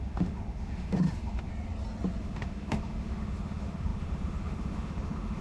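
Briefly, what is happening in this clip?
A steady low engine hum with several sharp knocks and clanks from a metal fuel tank and a plastic jerrycan being handled.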